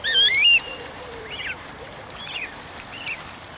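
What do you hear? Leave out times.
Black swans and their cygnets calling.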